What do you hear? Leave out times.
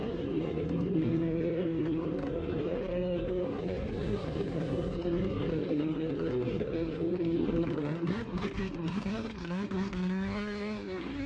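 Snowmobile engines running steadily at a low, even pitch.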